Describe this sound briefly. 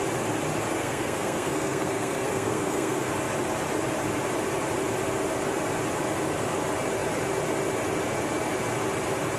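Steady in-flight cockpit noise of an F/A-18 Hornet: engine and rushing-air noise with a steady hum, even in level throughout.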